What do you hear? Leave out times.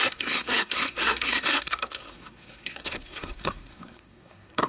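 Hand saw cutting a dry log for firewood in quick, even back-and-forth strokes.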